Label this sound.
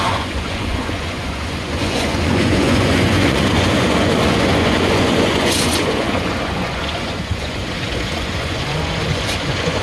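ocean waves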